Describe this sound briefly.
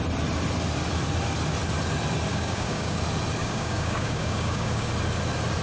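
Chevrolet Silverado 2500HD pickup's engine idling steadily, heard close up with the hood open.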